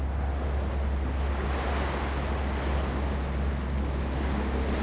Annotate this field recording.
At the beach, Sound of the waves, Zoom H2n MS+XY